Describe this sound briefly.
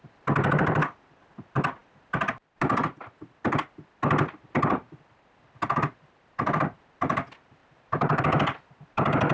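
Wood chisel prying and scraping rotten wood and loose bark off an old oak board: irregular knocks and cracks as pieces split away and drop on the wooden bench, with a few longer scraping strokes.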